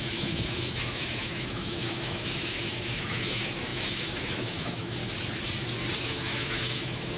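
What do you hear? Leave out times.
Water running steadily from a dog-wash sprayer hose in a tiled tub.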